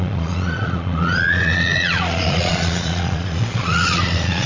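A 3-inch FPV quadcopter's motors and props whining as the throttle is punched and cut. The pitch climbs steeply, then drops away, and a second shorter rise and fall comes near the end, over a steady low rumble.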